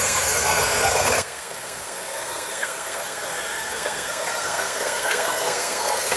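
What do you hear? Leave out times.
3D-printed resin radio-controlled KV-1 tank model driving, its small electric gear motors and gearboxes whining steadily, with a few clicks from the plastic tracks.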